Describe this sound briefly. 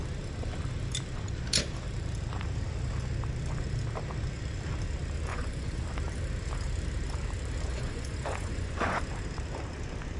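Steady low rumble of wind and motion on a moving camera's microphone, with a few light clicks and ticks scattered through it.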